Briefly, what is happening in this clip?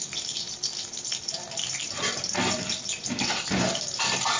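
Battered water-lily-stem fritter shallow-frying in hot oil in a wok.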